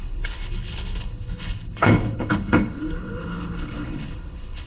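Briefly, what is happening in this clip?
Steady low hum of a ferry's machinery underway.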